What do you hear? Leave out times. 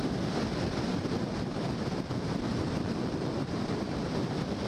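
Honda Shadow 750's V-twin engine running under way.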